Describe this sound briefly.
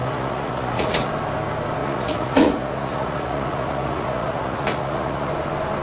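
Handling noise: about half a dozen scattered knocks and clicks as a flat iron is plugged into a wall outlet and items are moved about on a bathroom counter, over a steady low hum.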